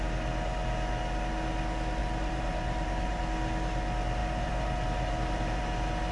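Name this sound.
truck engine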